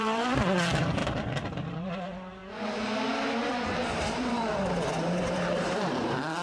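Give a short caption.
Turbocharged four-cylinder rally cars, a Toyota Yaris WRC among them, driven flat out past the roadside one after another. The engines rev hard, their pitch climbing and dropping again and again through gear changes and lifts.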